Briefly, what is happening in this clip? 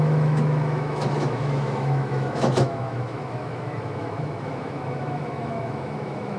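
Steady low hum of a standing locomotive's cab equipment.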